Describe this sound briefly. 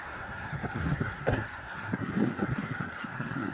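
A huge flock of snow geese calling all at once: a dense, unbroken din of overlapping honks. Intermittent low rumbles sit beneath it.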